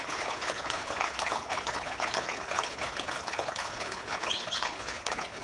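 A roomful of people applauding: many hands clapping in a steady, dense patter.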